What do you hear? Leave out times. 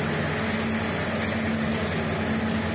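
A train running, with a steady low diesel hum and the even rushing noise of wheels on the rails.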